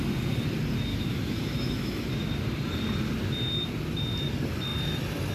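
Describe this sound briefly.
Steady din of dense city street traffic, mostly motorbikes and scooters with some cars, many small engines running together.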